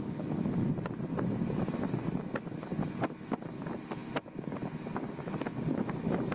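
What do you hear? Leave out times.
Yamaha outboard motor running at speed under load while towing a skier, with wind buffeting the microphone and water rushing in the wake.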